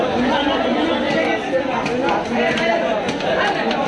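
Several voices chattering, with a few sharp, irregular knocks of a knife blade striking a wooden chopping block as fish is cut.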